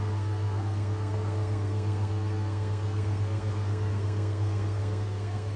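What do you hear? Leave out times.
Steady low electrical hum over a constant background hiss, unchanging throughout.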